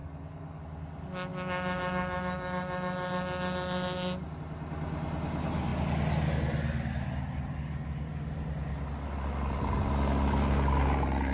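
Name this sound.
truck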